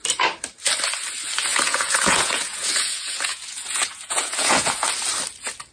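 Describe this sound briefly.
A small mail package being opened by hand: irregular tearing, crinkling and rustling of the packaging.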